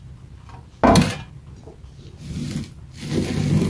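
Kitchen handling noise: one sharp knock about a second in, then two stretches of rubbing and scraping, as of dishes or utensils being handled on a hard surface.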